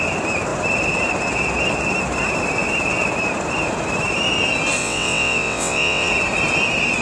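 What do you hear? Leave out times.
Many whistles blown together in a steady, shrill, wavering chorus.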